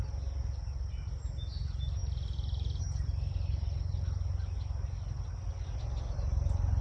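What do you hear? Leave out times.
Outdoor summer ambience.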